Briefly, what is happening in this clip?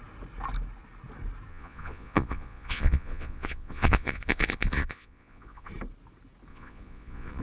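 Kayak being paddled: irregular swells of water splashing from the paddle and hull over a low rumble.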